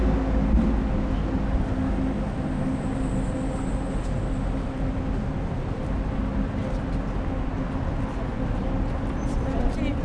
Soundscapes > Urban
City center street - Turin
Evening recording of a street in the center of Turin, with vehicles and people passing in the background. Recorded with a Zoom h1essential.